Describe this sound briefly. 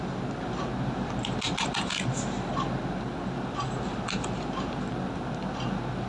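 Light, rapid clicking from a small glass nail polish bottle and its cap being handled and opened.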